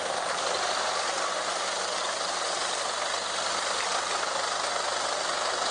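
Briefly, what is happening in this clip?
Large mobile wood chipper running steadily under load, its heavy engine and cutting drum working through whole tree stems fed in by a loader while chips are blown out of the spout.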